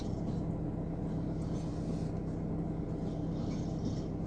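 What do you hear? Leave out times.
Long container freight train rolling steadily past a level crossing, heard from inside a car's cabin: an even rumble and hum with faint, irregular clicking.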